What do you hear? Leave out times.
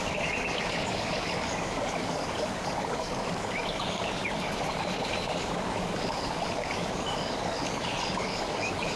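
River water flowing steadily, a continuous even rush with no break.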